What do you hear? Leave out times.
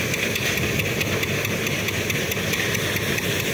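Tractor-powered groundnut thresher running steadily while peanut vines are fed in: a constant engine drone under a loud, even hiss.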